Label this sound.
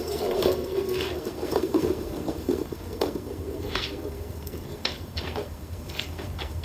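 rolling ball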